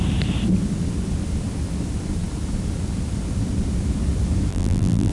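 Cessna 152 Aerobat light aircraft heard from afar as a steady low rumble.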